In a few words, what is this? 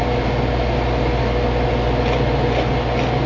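mechanical hum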